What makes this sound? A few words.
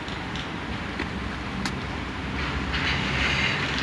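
ambient noise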